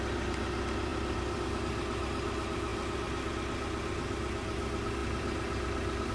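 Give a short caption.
Scania R truck's diesel engine idling steadily, heard from inside the cab.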